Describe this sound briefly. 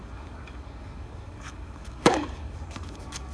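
A tennis rally on a hard court.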